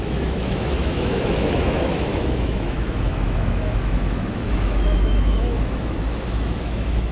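City-centre street ambience: a steady rumble of traffic with faint voices of passersby.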